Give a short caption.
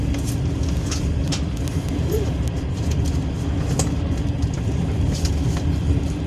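Freight train passing close alongside, heard from inside a passenger carriage: a steady low rumble of rolling wagons with scattered sharp clicks and rattles.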